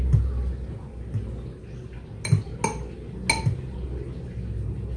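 Clinks against a small glass bowl as a flour-coated chicken roll is dipped and turned in beaten egg: a few soft knocks, then three sharp clinks close together in the middle, the last the loudest, over a faint low hum.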